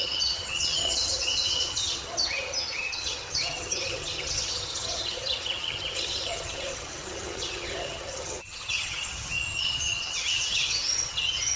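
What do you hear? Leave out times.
Dense chorus of songbirds singing, many overlapping chirps and trills.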